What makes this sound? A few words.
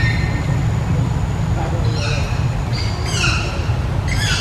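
animal call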